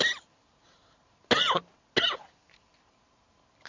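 A man coughing into his fist: three short coughs over about two seconds.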